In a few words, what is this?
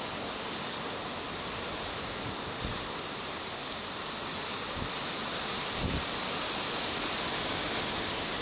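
ambient noise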